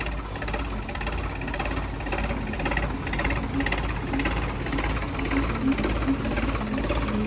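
Tractor diesel engine running, a loud, steady low rumble with a fast, even beat.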